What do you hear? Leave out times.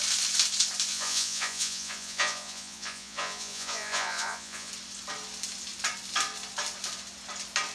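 Minced fresh garlic sizzling in hot olive oil in a stainless steel frying pan, stirred with a wooden spoon that knocks and scrapes against the pan.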